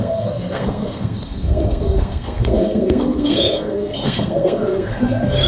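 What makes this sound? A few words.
pigeon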